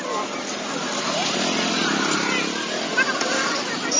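A motorcycle engine running close by, with the voices of a market crowd around it.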